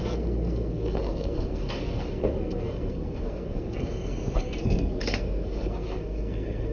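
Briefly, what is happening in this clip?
Steady low rumble of city street traffic.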